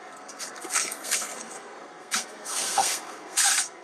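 Parcel tape being cut and pulled off a cardboard box and the flaps folded open: a few light clicks and scrapes, then two longer tearing, rustling sounds about three seconds in.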